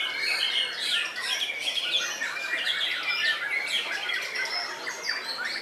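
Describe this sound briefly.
White-rumped shamas singing in competition: a dense, unbroken tangle of rapid, varied whistled notes and short glides from several birds at once.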